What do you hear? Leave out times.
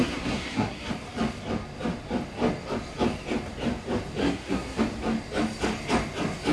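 Three-cylinder SR Maunsell 'Schools' class 4-4-0 steam locomotive no. 925 'Cheltenham' pulling away with its train, with a steady hiss of steam.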